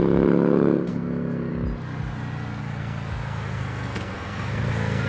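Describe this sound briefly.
Harley-Davidson Street Glide V-twin running through Bassani DNT slip-on mufflers, accelerating hard through the gears. The exhaust note climbs in pitch and drops back at each upshift, in three separate runs with quieter stretches between them.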